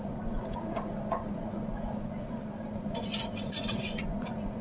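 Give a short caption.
Perforated steel spatula clinking and scraping against an iron tawa in scattered clicks as a kulcha is pressed and turned over.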